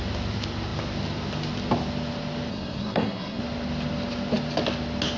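Swiffer sweeper with a dry pad being pushed across a tile floor, its swivel head giving several sharp clicks and knocks a second or so apart, over a steady hum.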